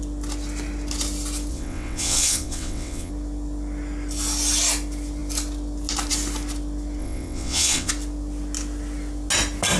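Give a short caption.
Sheets of paper being sliced with Japanese nakiri kitchen knives.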